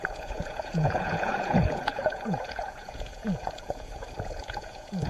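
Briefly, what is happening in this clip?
Water gurgling and bubbling, heard muffled through a submerged camera.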